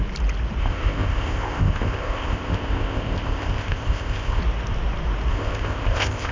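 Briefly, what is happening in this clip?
Water sloshing around a kayak at sea, with wind rumbling on the microphone and a few sharp knocks.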